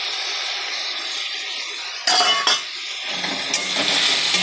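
Metal spatula clinking and scraping in a steel kadhai as potatoes with ground spices are stirred, over a steady frying sizzle. Two sharp clinks come about halfway through, and the sizzle grows louder near the end.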